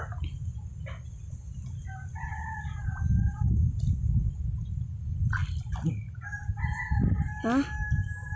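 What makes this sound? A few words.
rooster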